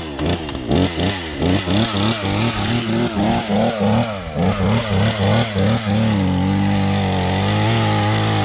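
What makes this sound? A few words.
chainsaw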